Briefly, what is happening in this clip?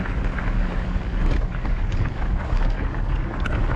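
Wind buffeting an action-camera microphone on a moving mountain bike, with the tyres crunching over a rocky dirt trail and scattered knocks and rattles from the bike and camera mount.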